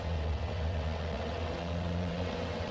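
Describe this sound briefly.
BMW E92 M3's V8 engine on a chassis dyno.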